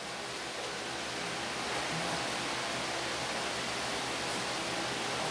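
A steady, even hiss of background noise with no speech.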